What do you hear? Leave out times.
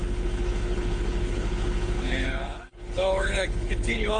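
Engine of an old military extending forklift idling steadily with an even pulsing, heard from inside its cab.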